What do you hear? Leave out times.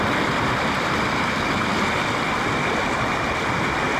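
Fast-flowing, rain-swollen rainforest stream rushing over rocks: a steady, loud rush of water.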